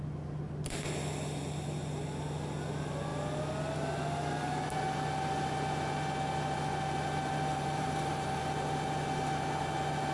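TIG welding arc on straight (non-pulsed) DC from an ESAB Rogue 200iP Pro inverter welder, run without filler metal. A click comes about half a second in as the arc starts, then a steady hiss over a low hum. A whine rises over a couple of seconds and then holds one steady pitch.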